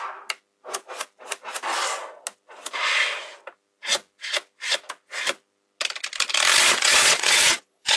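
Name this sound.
magnetic balls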